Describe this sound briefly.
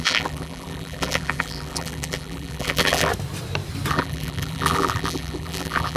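Bamboo poles and slats being handled and lashed together: scattered knocks, taps and clicks of bamboo on bamboo.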